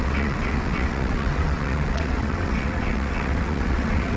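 Scania DC09 five-cylinder diesel engine of a Scania K250UB midibus running steadily while the bus drives, heard from inside the rear of the passenger cabin along with road and drivetrain noise. A brief high tone sounds about two seconds in.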